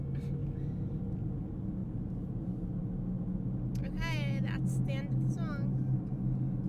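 Steady low hum of a car's engine and road noise heard inside the cabin while driving.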